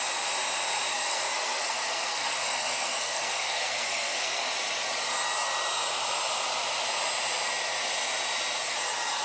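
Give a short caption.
Handheld hair dryer running steadily, a rushing blast of air over a motor whine, blowing wet acrylic paint across a canvas in a Dutch pour.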